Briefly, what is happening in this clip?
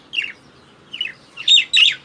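Budgerigar giving dozens of short, sharp calls in irregular bursts.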